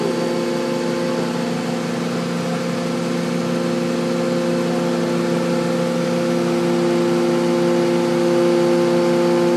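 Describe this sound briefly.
Fire service aerial ladder truck running its engine and hydraulics as the ladder raises its basket.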